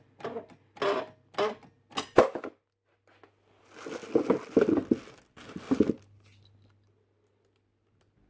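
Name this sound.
plastic bag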